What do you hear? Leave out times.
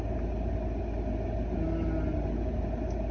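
Car air-conditioning fan blowing steadily inside the cabin over the low rumble of the idling engine.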